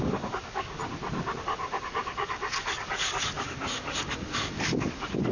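Dog panting quickly and steadily, with two louder muffled bumps near the end.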